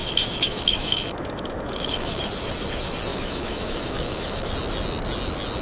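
Fly reel's click-and-pawl drag ratcheting in a fast, high buzz that swells and fades with each turn of the crank as a hooked rainbow trout is reeled in. It breaks off briefly about one to one and a half seconds in, then runs on until it stops suddenly at the end.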